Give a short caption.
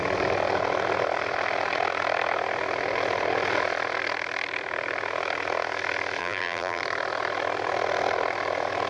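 Small helicopter hovering, its main rotor and engine giving a steady, loud drone that swells and eases slightly.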